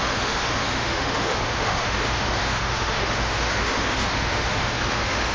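Steady rushing of water along the hull of a passenger boat under way, over a low, even engine hum.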